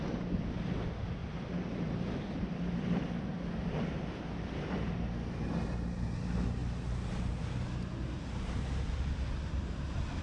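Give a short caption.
Motorboat engine running steadily at sea, with wind buffeting the microphone and water rushing past.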